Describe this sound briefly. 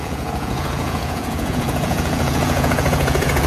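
Light helicopter with a two-bladed main rotor running, its engine and rotor giving a steady drone with a rapid, even blade beat.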